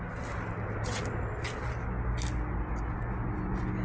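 Footsteps crunching on dry, parched grass, a few crisp scrapes about a second in and again past the middle, over a steady low hum of distant traffic.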